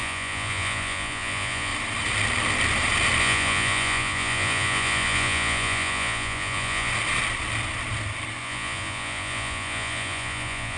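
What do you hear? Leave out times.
Nissan 370Z driving at speed on a flooded track, heard from a camera mounted outside on the car: the low drone of its V6 engine under wind on the microphone and the hiss of tyres through standing water.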